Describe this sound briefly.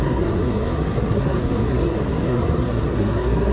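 Pratt & Whitney PT6A turboprop engine and propeller of a Cessna 208 Grand Caravan, heard as a loud, steady drone inside the passenger cabin.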